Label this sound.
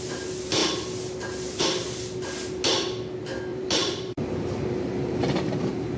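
printhead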